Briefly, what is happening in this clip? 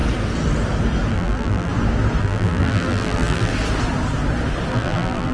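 Steady road traffic: cars and motorcycles passing on a busy multi-lane road, a continuous rumble that swells a little as vehicles go by.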